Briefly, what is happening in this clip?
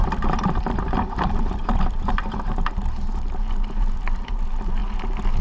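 Steady wind and movement rumble on a body-worn camera's microphone as a hiker walks.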